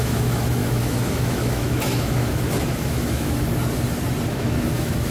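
Steady hum of commercial kitchen fans and ventilation, with a low droning tone under an even hiss. Two short clicks come about two seconds in and again a moment later.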